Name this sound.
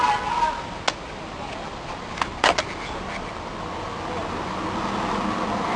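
horn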